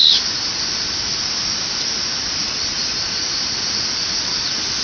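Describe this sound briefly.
Rainforest insect chorus.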